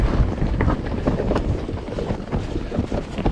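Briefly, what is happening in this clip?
Mountain bike descending a rough trail.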